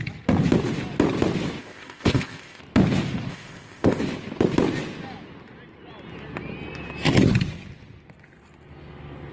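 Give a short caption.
Fireworks cakes firing.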